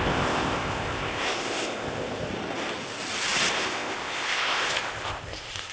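Rushing water like surf, mixed with wind noise on the microphone, coming in uneven surges. It fades down shortly before the end.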